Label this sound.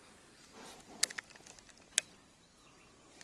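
clicks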